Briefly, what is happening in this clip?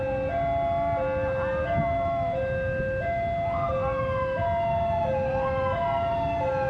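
Railway level-crossing warning alarm sounding a steady hi-lo two-tone signal.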